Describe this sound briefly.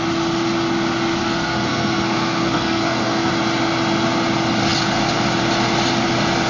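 JCB Fastrac tractor's engine running steadily under load, pulling a Krone loader wagon that is picking up grass for silage.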